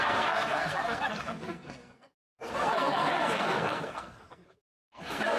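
Sitcom laugh track: three separate bursts of studio-audience laughter, each starting quickly and fading away. They are cut apart by short gaps of dead silence about two and four and a half seconds in.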